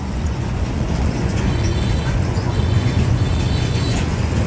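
Road traffic running steadily: a continuous low engine-and-tyre rumble of passing vehicles.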